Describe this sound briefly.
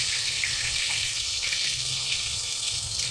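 Steady sizzling of breaded pork frying in hot oil.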